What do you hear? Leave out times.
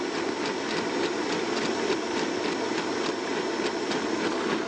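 Electric stand mixer running steadily, its whisk beating cream and white cheese in a steel bowl to whip them stiff.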